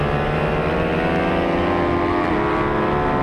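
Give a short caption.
Single-cylinder four-stroke pit bike engine under hard riding, heard on board: engine speed rises and falls several times as the rider works the throttle and gears.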